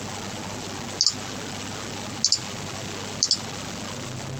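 Three faint computer mouse clicks about a second apart, each heard as a quick pair of ticks, over near silence.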